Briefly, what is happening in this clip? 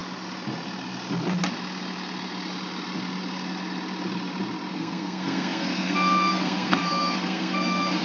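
Engine of a compact front-bucket utility vehicle running.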